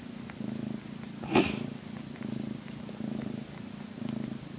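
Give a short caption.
Calico mother cat purring steadily while in labour with her litter. Scattered soft clicks and rustles sound over the purr.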